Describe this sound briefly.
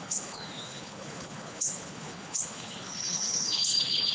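Birdsong: many short, high chirps.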